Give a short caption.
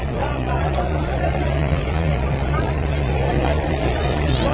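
Large crowd of many voices talking at once, rising gradually louder, over a steady low hum.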